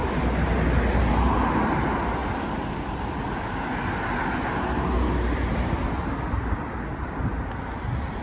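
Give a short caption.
Road traffic on a city street: cars passing.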